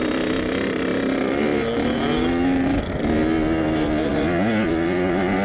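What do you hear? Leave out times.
Dirt bike engine on a motocross track, revving hard and easing off over and over as the throttle is worked.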